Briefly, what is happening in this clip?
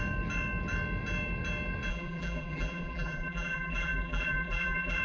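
Railroad grade-crossing bell ringing in rapid, evenly spaced strokes.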